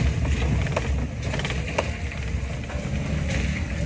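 Steady low rumble of a car's engine and tyres heard from inside the cabin while driving slowly on a wet road, with a few light clicks.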